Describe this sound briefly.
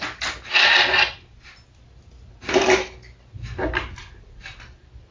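Craft materials being handled on a tabletop: papers and a cardboard sheet shifted and slid, with scattered small knocks and clicks as tools are picked up and set down.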